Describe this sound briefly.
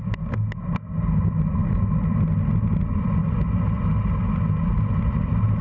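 Steady, loud low rumble of wind buffeting the microphone of a camera mounted on a racing bicycle riding in a pack, with a few brief crackles and dropouts.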